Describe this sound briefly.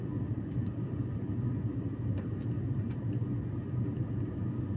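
Steady low drone of engine and air noise inside an airliner cabin in flight.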